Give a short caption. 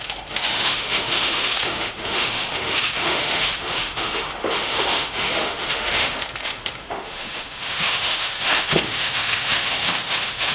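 Thin plastic food-prep gloves crinkling and rustling as hands knead and shape sticky-rice dough on metal trays.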